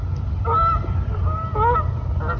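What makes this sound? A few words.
goose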